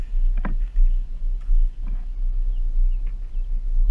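Low wind-and-handling rumble on a GoPro mounted on an RC speed boat that is out of the water, with a light knock about half a second in and a fainter one later.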